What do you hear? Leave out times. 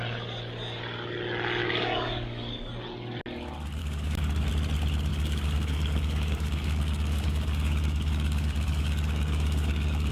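A propeller-driven aerobatic plane in flight, its engine note gliding in pitch as it climbs.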